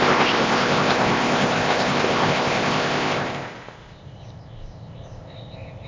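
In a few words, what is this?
nature ambience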